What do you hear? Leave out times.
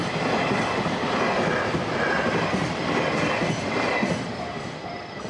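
A freight train hauled by an EF66-100 electric locomotive passing over a level crossing, with the crossing's warning bell ringing in a steady repeating pattern.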